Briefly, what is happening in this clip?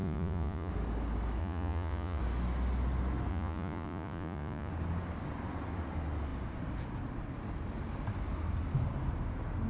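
Cars driving past on a city street.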